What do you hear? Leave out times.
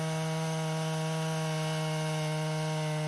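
Vintage Poulan chainsaw with a ported and polished cylinder and custom exhaust. It gives a quick throttle blip that falls away.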